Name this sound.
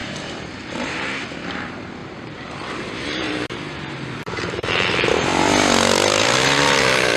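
dirt bike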